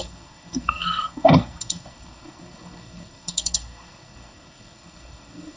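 A few scattered clicks of a computer mouse over near silence. The loudest comes about a second in, and a quick cluster of clicks falls near the middle.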